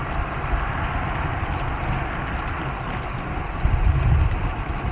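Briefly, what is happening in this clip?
Road cycling noise: a steady hiss of tyres and air rushing past, with wind buffeting a small action camera's microphone in low rumbling gusts.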